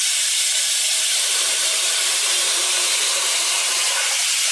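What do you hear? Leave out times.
Vacuum extraction running with a steady hiss beside a lathe cutting a conical thread on steel in repeated automatic passes.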